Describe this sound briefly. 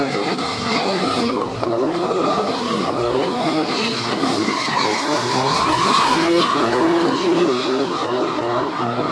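Dodge V8 muscle car drifting: the tires squeal steadily while the engine revs rise and fall over and over under throttle.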